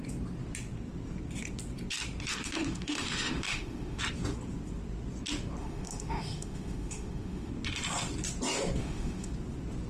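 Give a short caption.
Small Lego-compatible plastic building bricks clicking and clattering as they are picked from a loose pile and pressed together, in scattered clusters of sharp clicks.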